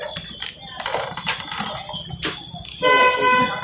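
A horn sounds one steady honk lasting just under a second, about two and a half seconds in, over faint background activity with a few sharp clicks.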